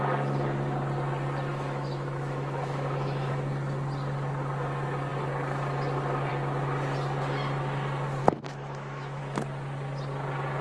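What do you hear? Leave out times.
Helicopter hovering overhead: a steady drone with an even low hum that holds its pitch.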